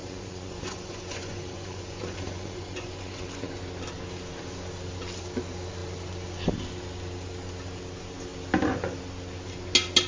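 A metal spoon and chunks of potato and tinda knocking and clinking in a metal cooking pot as the vegetables go in: a few single knocks, a louder cluster late on and several sharp clinks near the end, over a steady low hum.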